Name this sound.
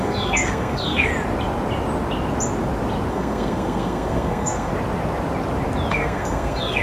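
bird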